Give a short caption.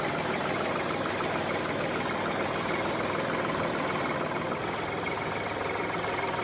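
An engine running steadily at idle.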